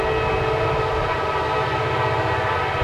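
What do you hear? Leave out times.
Diesel freight locomotive's air horn sounding two long blasts as the train approaches.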